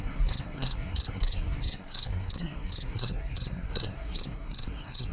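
Steady insect chirping, cricket-like, about three short high chirps a second over a low rumble.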